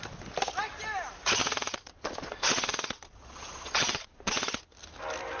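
Airsoft electric guns firing on full auto in several short bursts, a rapid rattle of BB shots, about four bursts between roughly one and four and a half seconds in.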